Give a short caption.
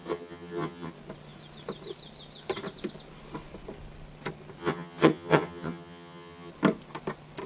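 Irregular light clicks and metallic ticks of locking pliers and lock hardware as the retaining nut is tightened onto a cylinder lock in an RV baggage door.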